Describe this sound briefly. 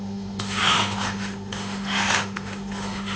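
A metal spoon stirring and scraping the inside of a steel pot of simmering herbal liquid.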